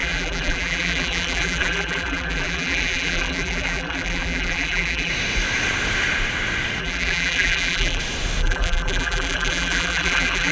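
Small waves breaking and washing on a shingle beach, with wind rumbling on the microphone; the wash swells several times as waves come in.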